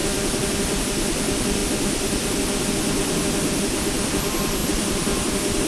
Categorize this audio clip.
Soundscapes > Nature